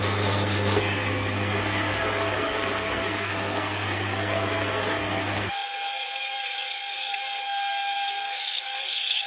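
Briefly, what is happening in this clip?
Small metal lathe running while a steel sleeve is machined: a large drill bit boring through the 1045 steel, and a boring bar opening up the bore. The sound switches abruptly several times between the drilling, with a strong motor hum, and the boring-bar cut, which carries a steady high whine over the running lathe.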